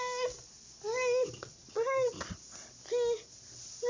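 Four short pitched calls from an animal, likely a pet, about one a second, each fairly steady in pitch.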